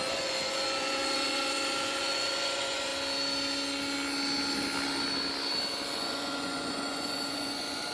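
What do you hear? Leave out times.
Radio-controlled scale helicopter in flight: a steady whine of motor and rotor made of several tones whose pitch slides down and back up as it flies about.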